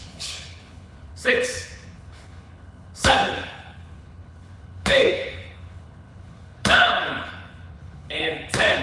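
A man's voice in short, sharp calls, six of them about every two seconds, each starting abruptly and dropping in pitch.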